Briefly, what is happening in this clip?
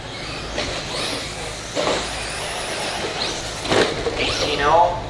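Electric RC buggy (Team Associated RC10B6) running laps on a dirt track: its motor and drivetrain whine swells and fades several times as it accelerates and brakes through the corners, over a steady low hum.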